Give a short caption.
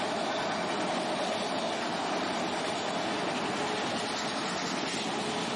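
Empty intermodal well cars of a freight train rolling past, a loud, steady noise of wheels on rail and rattling cars.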